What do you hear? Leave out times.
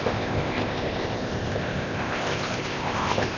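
Floodwater sloshing and splashing steadily as people wade through a flooded street.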